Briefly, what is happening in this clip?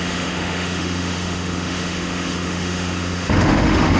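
Steady engine hum from bushfire firefighting footage, changing abruptly several times as the shots cut.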